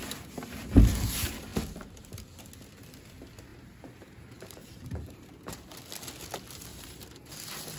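An office door with a lever handle being opened and pushed shut, with a loud thud about a second in, followed by footsteps on the floor and scattered light clicks of handling.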